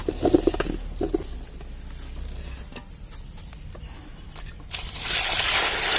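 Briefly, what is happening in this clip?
Ivy gourds tumbling from a wicker basket into a metal bowl.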